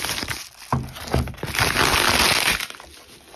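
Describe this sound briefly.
Plastic bubble mailer being handled and torn open, crinkling and rustling throughout, with a few sharp louder crackles and tears. Paper packing slip rustling and a cardboard box being handled among it.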